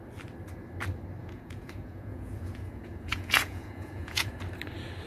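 A few irregular crunching footsteps on gritty, sandy ground, the loudest about three and a half seconds in, over a low steady hum.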